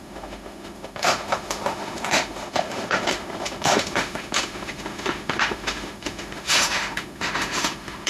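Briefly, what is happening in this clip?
Plastic blister packaging being worked off a cardboard backing card by hand: crinkling and rustling plastic with a series of sharp snaps and clicks.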